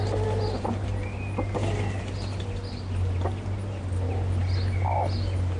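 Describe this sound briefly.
Backyard chickens clucking softly.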